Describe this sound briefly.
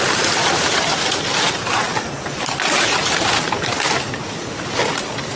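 Outdoor background noise.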